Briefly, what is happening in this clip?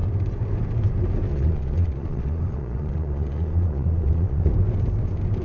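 Car driving along a road: a steady low rumble of tyres and engine, with a few faint clicks.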